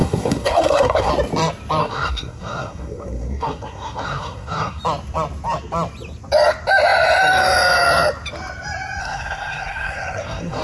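Chickens clucking in short repeated calls, with a rooster crowing loudly once about six and a half seconds in. A fainter, steadier call follows it.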